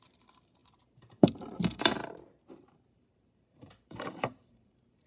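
Keychains being set down on a desk: a sharp knock about a second in, a short jangling clatter right after, and another brief clatter near the end.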